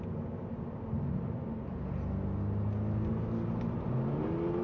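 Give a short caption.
Inside the cabin of a 2023 Subaru BRZ with an automatic transmission: the engine pulls under acceleration over a steady drone and tyre road noise.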